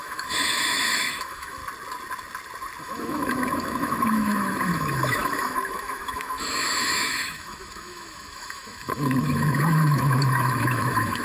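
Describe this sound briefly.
Scuba diver breathing through a regulator, recorded close by the diver's own camera.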